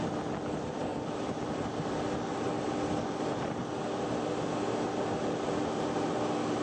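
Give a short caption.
Portable car crusher's engine running revved up, driving the hydraulic pump while the control handles are worked to raise the cylinders.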